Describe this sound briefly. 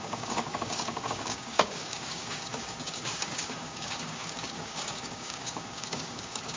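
A composite youth baseball bat, an Easton Speed Comp, being turned under pressure between the rollers of a hand-worked bat-rolling machine to break it in.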